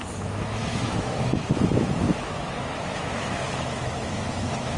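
Steady outdoor background of distant road traffic and wind on the microphone, with a few brief low bumps about one and a half seconds in.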